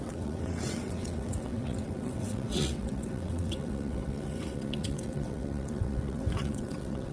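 Someone chewing a mouthful of taco, with scattered small clicks and one louder crunch about two and a half seconds in, over a steady low hum.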